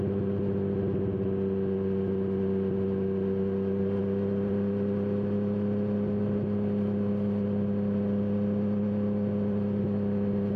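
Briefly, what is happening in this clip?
2017 Triumph Street Triple 765 RS's three-cylinder engine through a Scorpion Serket Taper carbon exhaust.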